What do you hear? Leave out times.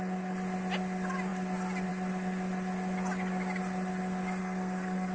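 Steady electrical hum of a TIG (GTAW) welding arc laying a root pass on a steel pipe joint, with a few faint ticks.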